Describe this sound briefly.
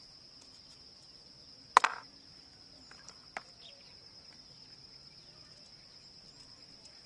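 Insects trilling steadily in one high, unbroken pitch, with scattered sharp clicks and knocks.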